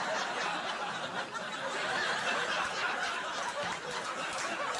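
Studio audience laughing in a sustained wave right after a joke's punchline.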